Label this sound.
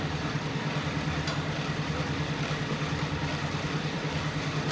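machine hum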